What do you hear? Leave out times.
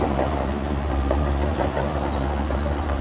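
Shantui crawler bulldozer's diesel engine running under load while steel tracks clatter as it pushes sand.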